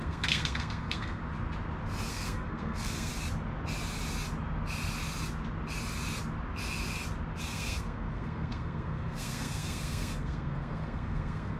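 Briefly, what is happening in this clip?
Paint being sprayed in short passes.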